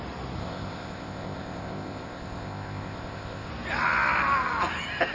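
Steady background rumble and hiss. About three and a half seconds in, a man gives a loud, drawn-out shout lasting about a second, falling slightly in pitch.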